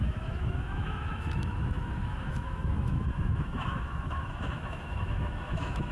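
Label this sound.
light aircraft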